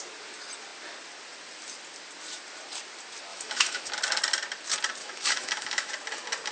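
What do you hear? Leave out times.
Steady running water.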